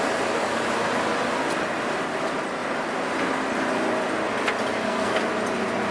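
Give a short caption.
Steady, loud drone of the ferry's engines and machinery, heard from inside the ship's stairwell.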